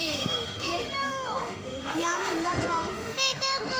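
Children's high-pitched voices talking and calling out, with other voices around them.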